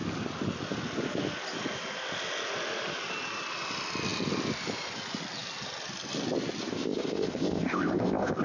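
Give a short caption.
Wind buffeting the microphone of a camera carried on a moving bicycle, mixed with road-traffic noise from the avenue alongside.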